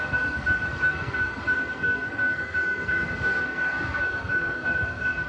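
Amtrak Capitol Corridor push-pull train, pushed by a Siemens SC44 diesel locomotive at the rear, rumbling along the rails close by. A steady high-pitched tone rings over the rumble.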